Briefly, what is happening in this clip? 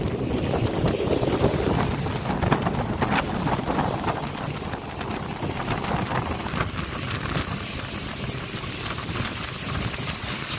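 Motorboat running fast through river rapids: rushing water and spray splashing against the hull, with wind buffeting the microphone.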